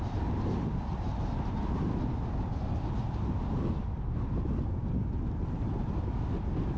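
Steady rumble of a car driving along a paved road: tyre and road noise with wind buffeting the microphone.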